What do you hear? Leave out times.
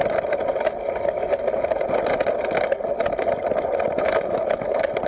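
Mountain bike ridden fast over dirt and grass, heard from a camera mounted on the bike: a dense rolling noise of tyres and wind on the microphone, with frequent clicks and rattles from the bike and its air suspension fork over bumps.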